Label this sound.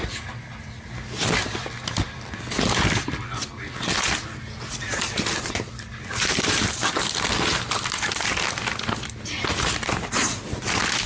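paper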